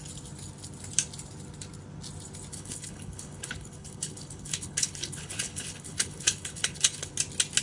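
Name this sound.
cat toy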